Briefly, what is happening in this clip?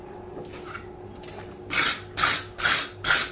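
A few hammer blows on the anvil.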